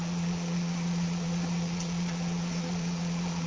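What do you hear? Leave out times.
A steady low mechanical hum at one even pitch, like a fan motor running, with a faint hiss above it.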